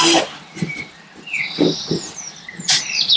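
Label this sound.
scraping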